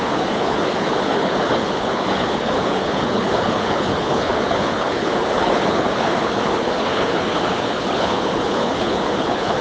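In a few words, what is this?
floodwater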